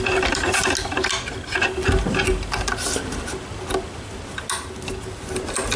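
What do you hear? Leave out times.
Irregular small clicks and light taps of a hex driver and small metal and plastic model-helicopter parts being handled, as a ball-link screw is threaded through the anti-rotation bracket into the swashplate.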